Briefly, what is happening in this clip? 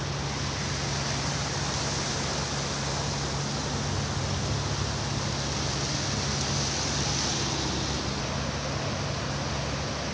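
Steady rush of floodwater pouring across a street from a flooded storm drain, with a low steady hum underneath.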